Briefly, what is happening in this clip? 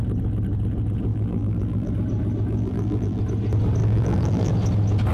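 The Ice Charger's 500 hp V8 crate engine running loudly through a nearly unmuffled straight-pipe exhaust with double-walled tips.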